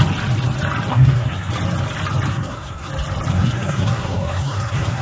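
Liquid poured from a plastic bucket in a steady stream, splashing into a stainless steel tub that is already part full.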